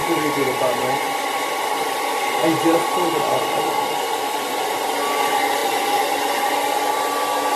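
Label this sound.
hair dryer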